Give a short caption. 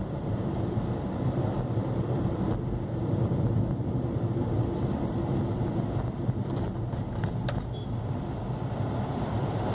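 Steady engine hum and road noise of a vehicle driving slowly along a rough road, heard from inside it.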